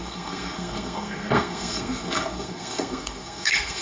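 Makeup brush and blush compact being handled and put down, giving a few sharp plastic clicks: one about one and a half seconds in, a fainter one after it, and two louder ones close together near the end.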